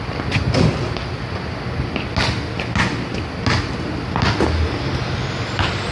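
Basketball bouncing on asphalt as it is dribbled: a handful of sharp bounces, the strongest four coming about two-thirds of a second apart in the middle.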